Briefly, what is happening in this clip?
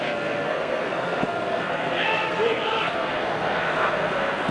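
Football stadium crowd during open play: a steady mass of spectators' voices with scattered individual shouts rising above it.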